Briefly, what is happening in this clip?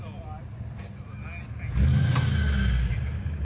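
A classic car engine idling with a steady low rumble.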